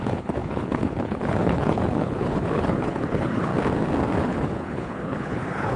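Wind rushing over the microphone, over the steady road and engine noise of a car driving along a highway.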